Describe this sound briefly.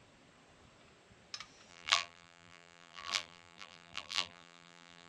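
Sharp metallic clacks of a scoped rifle's bolt being worked by hand.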